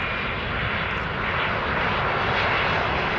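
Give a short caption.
Air Canada Boeing 787 Dreamliner's GEnx turbofans on final approach.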